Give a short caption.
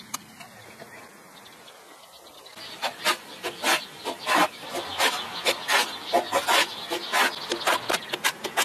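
Metal hand tool scraping and tapping over chicken wire wrapped around a clay tandoor pot.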